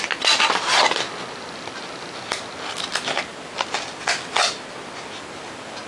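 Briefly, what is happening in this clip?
Foam-board airplane parts handled and fitted together on paper plans: scattered sharp clicks and taps of the stiff board.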